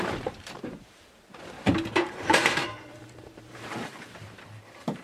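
Clunks and scraping of a small metal wood stove being slid out of a pickup truck bed, the loudest scrape about two and a half seconds in with a short metallic ring after it, and a sharp knock near the end.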